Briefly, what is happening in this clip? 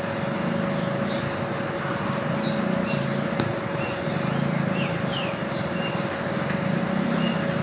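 Rainforest ambience: a steady high insect drone over a low rumble.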